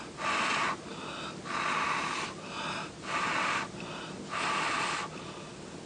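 A person blowing breath onto wet poured acrylic paint in repeated short puffs. There are about four, roughly one every second and a half, each lasting half a second to a second, and they are faint.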